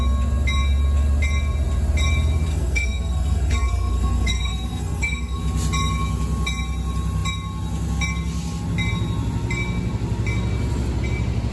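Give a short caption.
Amtrak San Joaquins passenger train pulling in.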